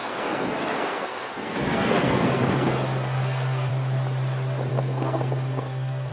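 Sea surf surging and breaking over rocks, a continuous rushing wash that swells louder about one and a half seconds in, with wind buffeting the microphone. A steady low hum runs under it from about one and a half seconds in.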